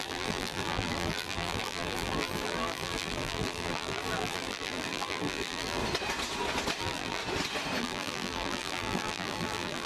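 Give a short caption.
Two passenger trains running side by side on adjacent tracks, heard from an open coach doorway: a loud, steady clatter of steel wheels over the rails, with no let-up.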